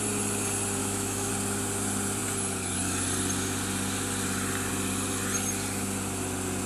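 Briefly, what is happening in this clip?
Caterpillar D6R XL bulldozer's diesel engine running hard as the blade pushes earth and fallen timber. Its pitch sags and recovers several times as the engine is loaded, with a faint high whine rising and falling along with it.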